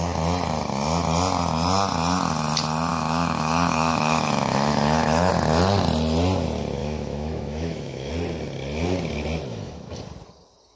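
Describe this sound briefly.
Small piston engine of an Extra RC model aerobatic plane running at low, uneven revs.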